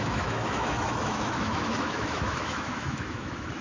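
A car passing close by after crossing the tracks, its tyre and engine noise fading as it drives away.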